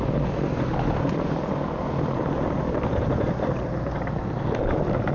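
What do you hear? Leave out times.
Pantheon Trip drop-through longboard's wheels rolling over asphalt and brick block paving: a steady rumble broken by clicks and a few sharper knocks as the wheels cross the joints and bumps.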